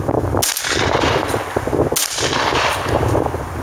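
Two shotgun blasts about a second and a half apart: a Savage 745 semi-automatic 12-gauge shotgun firing 12-pellet 00 buckshot loads, which are stout and hotter than slugs.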